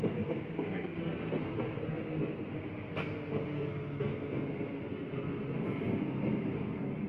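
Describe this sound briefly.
Eastern Railway EMU electric local train moving past at close range: a steady rumble of wheels on rail and running gear with a low hum.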